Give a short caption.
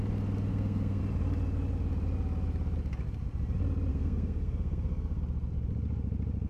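Yamaha V-Star 1100 Classic's air-cooled V-twin engine running at road speed.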